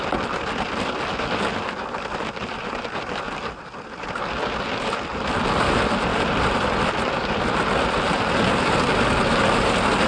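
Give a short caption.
Thunderstorm rain falling on a vehicle's roof and windshield, heard from inside the cabin.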